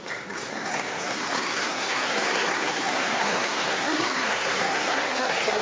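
Large audience applauding in a hall. The clapping starts just after the opening, builds over the first second or two, then holds steady.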